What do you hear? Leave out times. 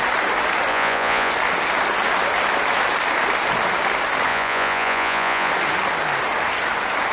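A large theatre audience applauding steadily, a dense even clapping with no let-up.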